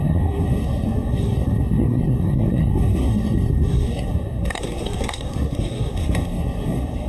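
Bicycle riding on a paved path: a steady low rumble of tyres on the pavement and wind on the microphone, with two short, sharp clicks about half a second apart a little past halfway.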